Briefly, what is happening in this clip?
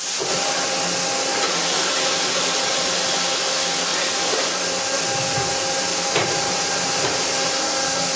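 Mitsubishi MH-50C horizontal machining center running with coolant spraying in the enclosure, a steady loud hiss.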